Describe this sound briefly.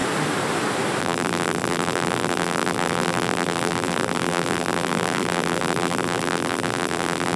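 Fast, shallow river water rushing and churning steadily, an even running-water noise.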